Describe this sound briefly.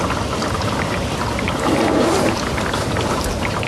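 Heavy wet snow falling, a steady patter of many small ticks and drips much like light rain.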